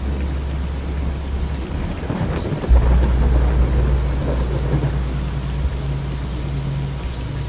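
Rain falling with a low rumble of thunder rolling through. The rumble grows about one and a half seconds in and turns louder and deeper about two and a half seconds in.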